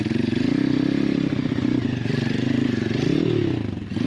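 Pit bike's swapped-in 150cc single-cylinder four-stroke engine revving up and down under throttle on rough ground, dipping and picking up again near the end.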